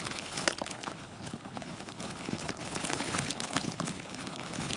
Plastic grocery bags
You could pretend this what ever you want. It could be fire crackling, a rock slide, walking through snow, an ocean… but it’s just a bunch of Safeway and Walmart grocery bags. Have fun
static, click